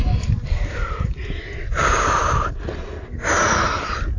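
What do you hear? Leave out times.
A climber breathing hard under strain.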